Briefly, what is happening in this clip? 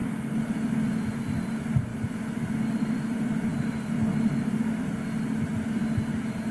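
Steady hum of network equipment cooling fans, with a constant low tone.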